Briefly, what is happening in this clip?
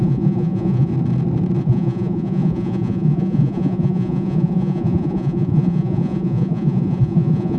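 Steady cabin noise inside a Boeing 777-300ER in flight: a low, even drone of its GE90-115B engines and the airflow over the fuselage.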